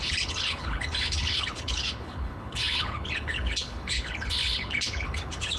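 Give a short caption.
A mixed flock of budgerigars and zebra finches chirping and chattering almost continuously, with a couple of short lulls, over a low steady hum.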